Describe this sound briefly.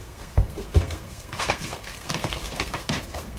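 Kitchen handling sounds: scattered clinks and knocks of a metal tray, bowls and cutlery on a table while raw chickens are handled, with a brief scraping rustle and one sharper knock late on.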